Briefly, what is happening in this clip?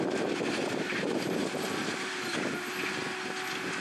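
New Holland T7.245 tractor pulling a Massey Ferguson 2290 large square baler through straw: the engine runs under load over the clatter of the baler.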